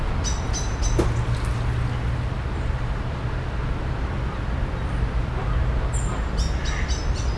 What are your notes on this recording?
Location: Wellness city of Bad Berka, Thuringia State, Germany. *Binaural sound is intended for playback on headphones so please use one for spatial immersion.